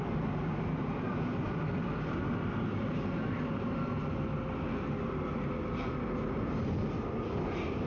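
Driverless U-Bahn train running through a tunnel, heard from inside the car: a steady rumble of wheels on rail with a faint motor whine over it.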